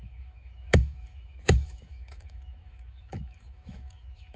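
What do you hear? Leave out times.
Large Iron Mistress replica bowie knife chopping into a tree branch laid on a stump.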